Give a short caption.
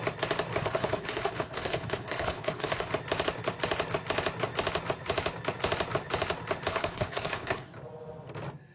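Dot-matrix printer printing.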